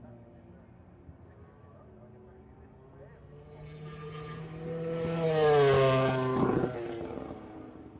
Unnamed Road, Derby, UK - british motorcycle grand prix 2007 ... motogp qualifying ...
british motorcycle grand prix 2007 ... motogp qualifying ... one point stereo mic to mini disk ...
England, United Kingdom